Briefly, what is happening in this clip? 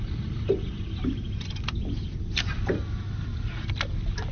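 Steady low rumble on a small fishing boat on the water.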